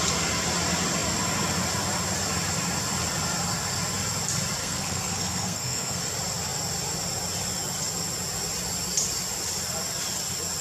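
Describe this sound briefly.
Steady background noise.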